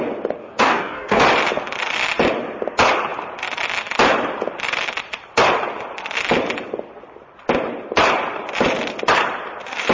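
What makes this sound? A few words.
firework cake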